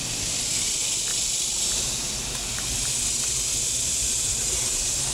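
A large honey bee colony heard at close range: a steady hum of massed bees with a hissing wash that swells and eases twice.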